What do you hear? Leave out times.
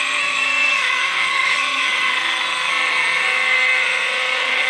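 Hydraulic pump of a 1/14 scale RC hydraulic excavator whining steadily while the boom and arm are worked, its tone changing slightly a few times.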